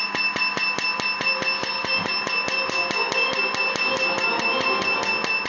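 Handheld laser tattoo removal device firing rapid, evenly spaced pulses at the skin, about five sharp snapping clicks a second, over a steady high-pitched tone.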